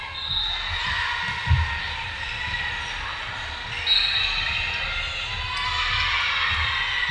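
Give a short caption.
Volleyball rally: dull thumps of the ball being passed and hit.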